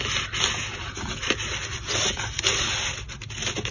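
Paper and card stock rustling and scraping as a large card is slid into a paper pocket and the folio is handled, with a few light clicks.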